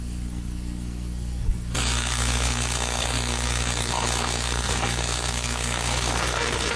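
Steady electrical mains hum in the recording. About one and a half seconds in it switches suddenly to a louder, even hiss over the hum, with a few faint short squeaks.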